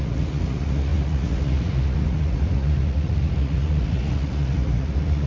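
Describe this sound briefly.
Steady low rumble of a ship's machinery heard on the open deck, with wind on the microphone.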